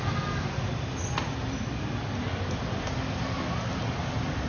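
Steady road traffic noise, a low rumble of passing vehicles, with a few light clicks about one and a half and three seconds in.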